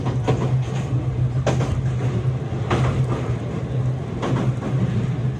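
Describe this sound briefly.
Running sound heard inside a JR West 227 series electric train's motor car, which has a Toshiba IGBT inverter drive.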